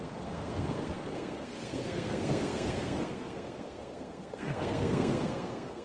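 Water rushing and splashing along a sailboat's bow as it sails through open-sea waves, swelling and easing, loudest about four and a half seconds in, with wind buffeting the microphone.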